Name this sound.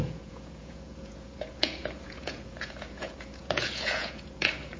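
spoon stirring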